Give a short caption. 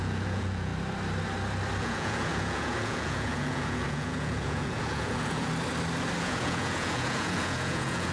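JR Shikoku 2700 series diesel multiple unit pulling away from the station, its diesel engines working hard as it accelerates, the engine note climbing in steps.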